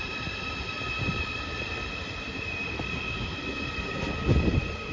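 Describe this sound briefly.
ICE high-speed train rolling slowly past, its wheels squealing in a steady high-pitched squeal of several tones over a low rumble and irregular low thumps from the running gear on the track.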